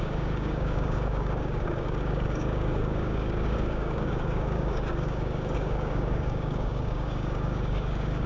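Motorcycle engine running at a steady speed while riding, with a constant rush of wind over the microphone.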